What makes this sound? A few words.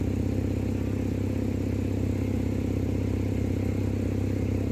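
tram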